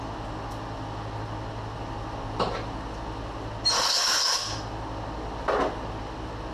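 A compressed-air blow gun gives one hissing blast of about a second, about three and a half seconds in, clearing chips from a freshly tapped hole in a brass impeller hub. A few light knocks come before and after it, over a steady low hum.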